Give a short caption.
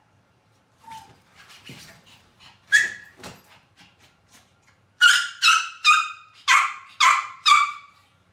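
Yorkshire terrier giving high-pitched yips and short whines.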